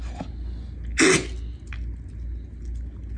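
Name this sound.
dog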